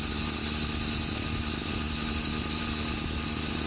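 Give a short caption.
Motorized bicycle's two-stroke engine, a YD-100-type top end on a Phantom 85 bottom end, running steadily.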